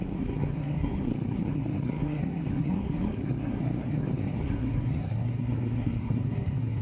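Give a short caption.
Yamaha V Star 650 Custom's V-twin engine running at a steady highway cruise, heard from the handlebars.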